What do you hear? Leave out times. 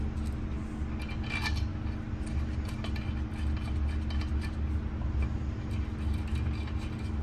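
Light metal clinks and small clicks of a valve spring compressor being set by hand onto the valve springs of a Hemi cylinder head.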